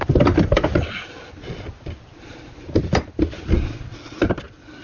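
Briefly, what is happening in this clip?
New trunk-lid torsion bar on a 2016 Hyundai Elantra being worked into its mounts and clip by hand, the bar clicking and knocking against the lid's sheet metal.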